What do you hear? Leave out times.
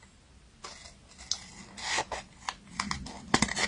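Scissors snipping through thin patterned paper.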